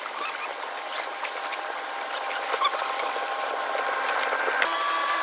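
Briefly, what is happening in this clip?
Knife filleting a fish on a plastic cutting board: faint scattered clicks and a few short squeaks.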